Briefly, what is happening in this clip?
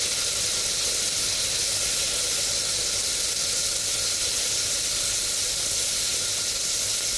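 Steam hissing steadily as it escapes, with a faint steady tone running under the hiss; it grows slowly a little quieter.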